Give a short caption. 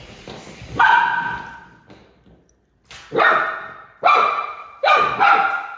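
Puppy barking in short, high yaps.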